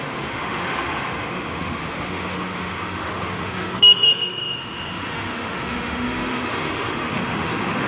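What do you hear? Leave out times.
Ashok Leyland tipper truck's diesel engine running.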